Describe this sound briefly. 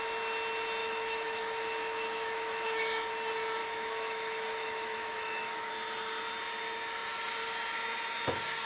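A hand-held rotary tool with a small burr grinding into a metal sword pommel.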